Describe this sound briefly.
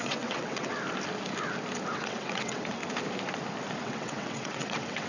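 Floating river ice floes crackling faintly: scattered, irregular ticks and small pops over a soft hiss.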